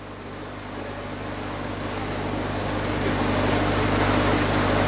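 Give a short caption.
SS Shieldhall's siren being tested.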